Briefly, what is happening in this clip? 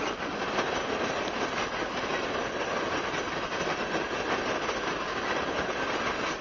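Freight train of open-top hopper cars rolling past: a steady rumble and rattle of wheels on rail.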